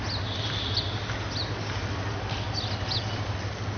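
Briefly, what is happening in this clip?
Low, steady rumble of an approaching diesel locomotive, with small birds chirping again and again over it.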